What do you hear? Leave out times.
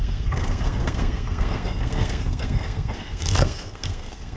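A mountain bike rattling and clattering over rocks and roots on a rough trail descent, with a run of sharp knocks.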